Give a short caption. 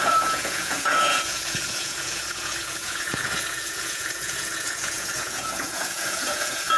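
Crushed garlic and mustard seeds frying in oil in an aluminium pot, a steady sizzle.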